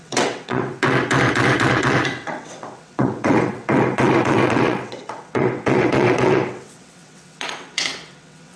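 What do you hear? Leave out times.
Quick runs of light hammer taps on a nylon knockdown tool against a 2009 Kia Sportage's steel door skin.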